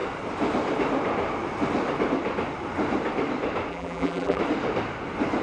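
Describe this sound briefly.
A 15-car JR East E233-series and E231-series electric train running through the station at speed without stopping. Its wheels clatter over the rail joints in a steady, repeating rhythm as the cars go by. It sounds its horn as it comes in.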